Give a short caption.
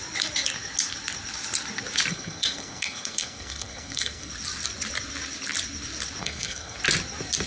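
People biting and chewing fried pakoras (battered vegetable fritters): a steady run of short, sharp mouth clicks and crunches.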